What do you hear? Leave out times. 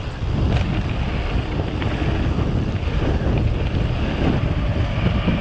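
Wind buffeting the microphone as a mountain bike, a Rocky Mountain Instinct, rolls fast down a loose gravel and dirt trail, with the rumble of the knobby tyres and small rattles of the bike over stones. The rumbling noise surges and eases with speed throughout.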